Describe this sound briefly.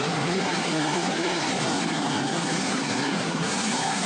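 Several demolition derby car engines revving hard at once, pitches rising and falling over one another.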